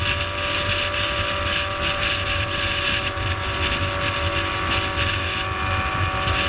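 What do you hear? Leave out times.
Motorcycle engine running at a steady highway cruise, with wind rushing over the microphone.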